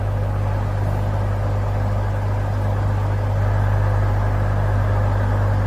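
Electric desk fan running steadily on its second speed: a National F-MN305 motor turning a mismatched KDK KB30T blade, with a low motor hum under the rush of air, a little louder from about halfway through. The blade, fitted over heat-shrink tubing on the smaller shaft, runs a little off balance, with a slight wobble and choppy airflow.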